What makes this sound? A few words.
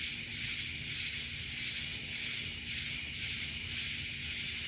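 insects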